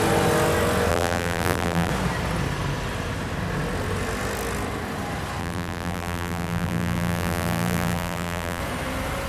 Μιχαήλ Καραολή, Ξάνθη, Ελλάδα - Mpaltatzi Square/ Πλατεία Μπαλτατζή 12:45
Medium traffic, people passing by.
Περιφέρεια Ανατολικής Μακεδονίας και Θράκης, Αποκεντρωμένη Διοίκηση Μακεδονίας - Θράκης, 12 May